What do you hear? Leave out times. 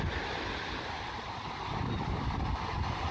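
Ocean surf breaking and washing up a sandy beach, with wind buffeting the microphone in gusts.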